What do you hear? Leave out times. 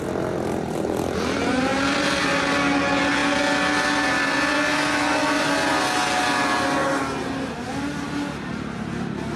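Racing snowmobiles skimming across open water, their engines held at high revs in a steady, slightly wavering whine.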